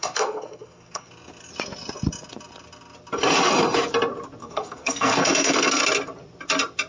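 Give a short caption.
Cookware handled on an electric stovetop: a frying pan set down on the burner with a knock.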